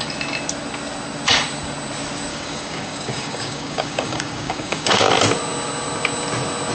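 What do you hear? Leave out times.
Keystrokes on a Commodore 64 keyboard as a SAVE command is typed.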